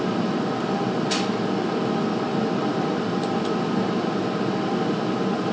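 Steady room hum and hiss. A single sharp mouse click comes about a second in, with two fainter ticks a couple of seconds later.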